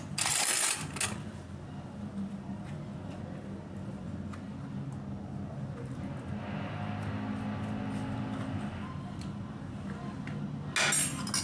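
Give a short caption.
A metal fork clinking and scraping against a ceramic bowl as avocado flesh is scooped into it, with a few sharp clatters.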